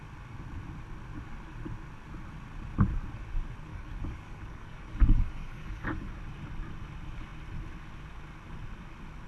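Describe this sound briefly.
Fast, shallow river water rushing and splashing against a small inflatable boat as it is pulled through the current, with wind on the microphone. A few dull knocks land on the boat.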